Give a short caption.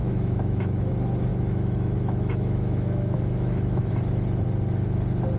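Harley-Davidson Street Glide Special's Milwaukee-Eight V-twin engine and exhaust at highway cruising speed, about 75 to 80 mph, a steady drone mixed with wind noise.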